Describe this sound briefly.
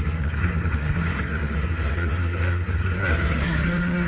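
Onboard sound of a U-Car class race car at racing speed.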